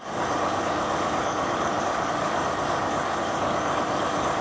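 A loud, steady engine noise that starts abruptly.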